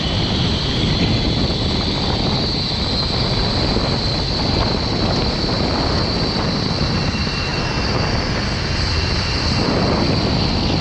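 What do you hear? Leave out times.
Zipline trolley running fast down a steel cable: a steady high whine from the pulley wheels over loud wind rushing across the microphone.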